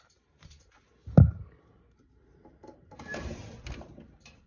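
A loud thump about one and a half seconds in, then about a second of rustling and scraping.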